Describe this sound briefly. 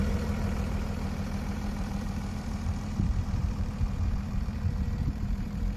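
DAF LF 230 truck's four-cylinder PACCAR PX-5 diesel engine idling steadily.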